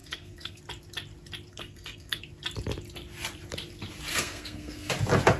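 A cat lapping water, a steady run of small wet clicks at about four a second, with a few louder knocks near the end.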